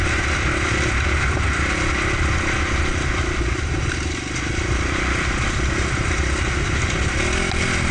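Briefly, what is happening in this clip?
Dirt bike engine running under way on a rough trail, its pitch rising and falling as the throttle is opened and closed, with the bike rattling over bumps and a heavy low rumble on the helmet-mounted microphone.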